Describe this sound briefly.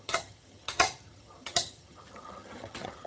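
Hampton Bay Glendale ceiling fan running with a rhythmic clicking that repeats as it turns.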